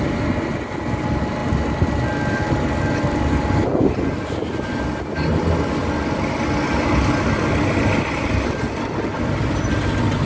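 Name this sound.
bus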